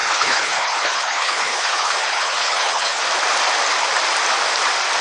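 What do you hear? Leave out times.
Steady rush of river current flowing over a shallow riffle.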